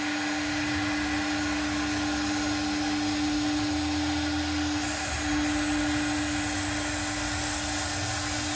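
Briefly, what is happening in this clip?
CNC router spindle running steadily with a single steady whine while it cuts a sheet.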